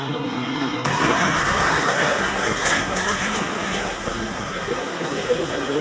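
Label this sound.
traffic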